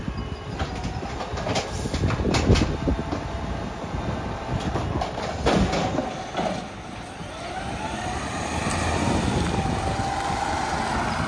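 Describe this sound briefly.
Automated side-loader garbage truck at work. Its hydraulic arm tips a cart.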